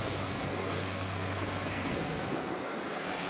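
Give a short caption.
CASA C212's twin Garrett TPE331 turboprop engines running as the aircraft taxis on the ground.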